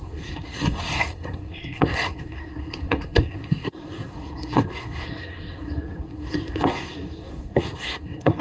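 Kitchen knife slicing raw meat on a wooden cutting board: irregular sharp knocks of the blade hitting the board, about eight in all, the loudest about six and a half seconds in and a quick pair around eight and a half seconds in, with softer cutting and rubbing between.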